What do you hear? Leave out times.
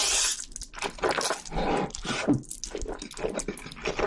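Close-miked slurping and wet chewing of Buldak spicy stir-fried instant noodles, with many sharp mouth clicks.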